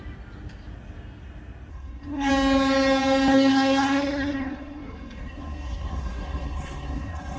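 Indian Railways electric locomotive horn giving one long steady blast of about two and a half seconds, starting about two and a half seconds in. Afterwards the rumble of the approaching train builds.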